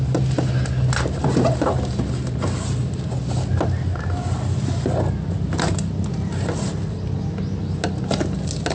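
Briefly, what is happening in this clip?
Scissors snipping through packing tape and cardboard, with the box being handled in scattered clicks and scrapes. A rooster crows in the background several times.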